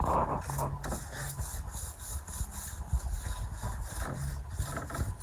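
Stiff brush scraping and rubbing over wooden ceiling slats in repeated strokes, with one sharp knock about a quarter second in.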